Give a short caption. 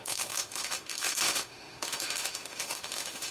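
Crinkly packaging rustling and clicking in bursts as a small pin is unwrapped by hand.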